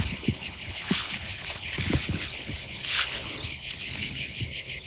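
A steady, high-pitched chorus of summer insects with a fast, even pulsing, and a few faint soft knocks underneath.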